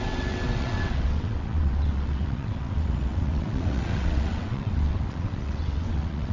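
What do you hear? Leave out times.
Outdoor background noise: a steady low rumble with no distinct events.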